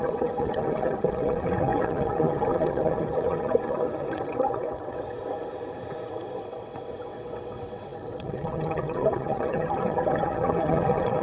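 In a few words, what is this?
scuba bubbles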